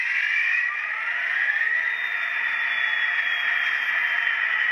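Sound decoder in an HO-scale Walthers Proto 2000 GP60 model locomotive playing its diesel engine sound through the model's small speaker: a steady whine of several high tones, with one faint tone slowly falling.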